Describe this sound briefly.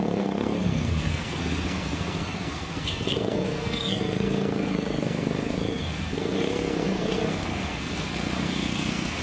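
Motor scooter engines running one after another as the bikes wade through a flooded street, with water sloshing and splashing around their wheels.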